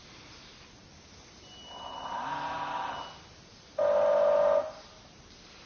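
Small electric motors on a model catamaran whining in two short runs. The first swells up and fades about two to three seconds in; the second is louder and steadier, starting and cutting off abruptly about four seconds in.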